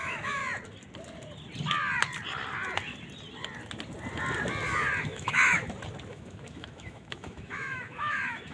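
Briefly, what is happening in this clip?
A flock of house crows cawing, with harsh calls coming in short overlapping bursts from several birds.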